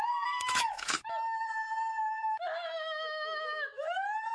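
Long, high howls, about four in a row, each sliding up at the start and then held on one pitch for a second or so before dropping away.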